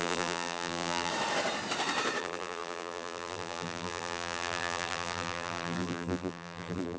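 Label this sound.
train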